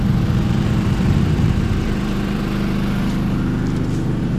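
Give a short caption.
A motor vehicle's engine running steadily.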